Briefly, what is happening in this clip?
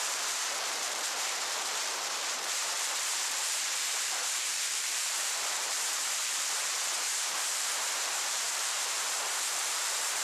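Steady, loud rushing hiss of wind over the microphone of an action camera mounted on a moving motorcycle.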